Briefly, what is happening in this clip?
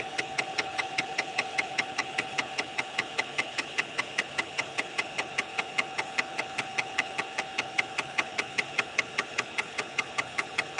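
An IBM PS/2 Model 30's 3.5-inch 720K floppy drive running a diagnostic seek test.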